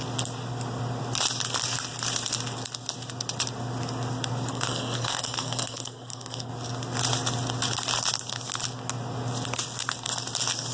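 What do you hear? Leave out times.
Small clear plastic bags of diamond-painting drills crinkling and rustling as they are picked up and held up one after another, in irregular crackly bursts over a steady low hum.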